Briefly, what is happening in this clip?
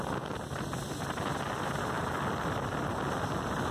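Wind buffeting the microphone over a motorboat's engine running steadily under way and water rushing past the hull.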